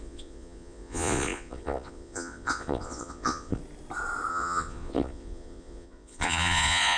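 A shot of soju being sipped and swallowed, with small mouth and throat noises, then a loud, breathy exhale after the shot near the end, the loudest sound.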